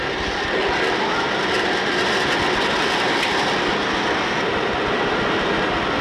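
Router bit cutting the recess for the face insert in a wooden golf club head: a steady machining noise that builds over the first second, then holds level.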